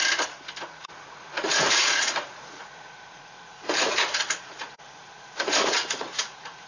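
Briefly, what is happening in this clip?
Yamaha SR500's 499 cc air-cooled single-cylinder engine idling just after starting.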